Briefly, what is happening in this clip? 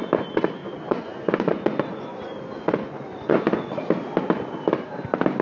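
Aerial firework shells bursting: a stream of sharp bangs at irregular intervals, some coming in quick clusters.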